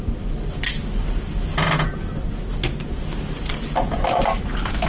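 A few light clicks and taps, then a cluster of plastic clicks and clatter about four seconds in as a corded desk phone's handset is picked up from its cradle.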